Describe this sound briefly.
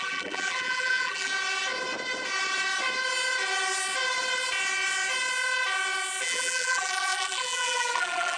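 Two-tone sirens of Dutch emergency vehicles, a fire engine among them, alternating high and low in regular steps, with several sirens at different pitches overlapping.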